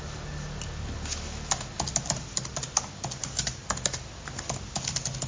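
Typing on a keyboard: a run of quick, irregular key clicks starting a little under one and a half seconds in, over a faint low hum.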